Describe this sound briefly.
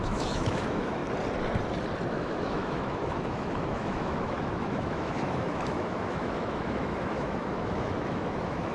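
Steady rushing of river current flowing close past the microphone.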